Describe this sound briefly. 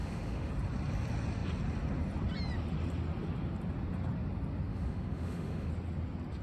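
Parking-lot ambience: a steady low rumble of traffic and wind.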